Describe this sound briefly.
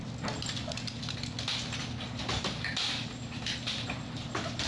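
Small dogs scrabbling at and clambering over a plastic lattice baby gate: claws clicking and scraping on the floor and the gate, and the gate rattling and clattering, in irregular clusters of sharp clicks.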